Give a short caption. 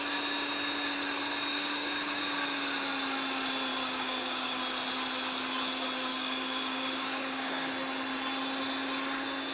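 Countertop blender blending soaked cashews, lemon juice and tahini into a thick hummus.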